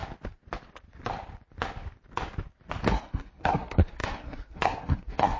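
Gloved punches landing on a spring-mounted reflex bag's ball in quick, irregular combinations, a few sharp knocks a second.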